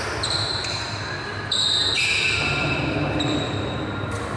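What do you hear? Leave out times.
Badminton rally.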